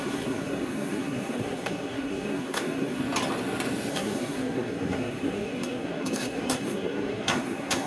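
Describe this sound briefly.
Metal utensils clacking and scraping on a hot cooking surface while eggs and other food fry and sizzle, with a steady machine hum underneath.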